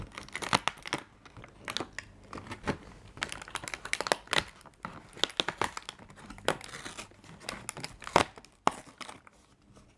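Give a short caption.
Hands working the cardboard door of an advent calendar open: paperboard crinkling and tearing, with many short sharp crackles and taps.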